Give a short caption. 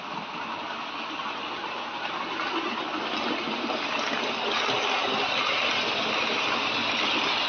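Model trains running on a layout.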